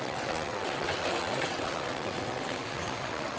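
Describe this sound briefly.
Freight cars rolling past, their steel wheels making a steady rumble on the rails with irregular clicks over the rail joints.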